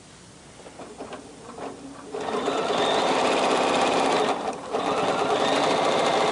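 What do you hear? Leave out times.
Bernina 790 Plus sewing machine stitching at free-motion quilting speed through a quilt, with the Bernina Stitch Regulator (BSR) foot setting the stitch rate to the movement of the fabric. The stitching stops and starts several times.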